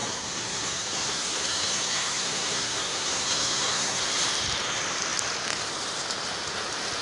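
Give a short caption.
Heavy rain pouring down steadily in a dense hiss.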